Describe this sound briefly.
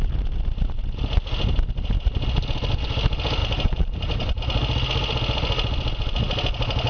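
Vintage motorcycle engine running.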